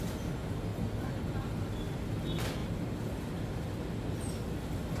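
Steady low hum of bakery machinery, with a single sharp knock about halfway through.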